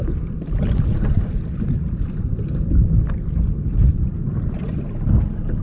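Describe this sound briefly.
Wind buffeting the microphone in a gusting low rumble, with choppy water lapping and knocking against a bass boat's hull.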